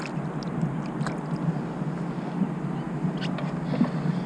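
Scattered light knocks and clicks of gear being handled on a fishing kayak, over a steady low hum.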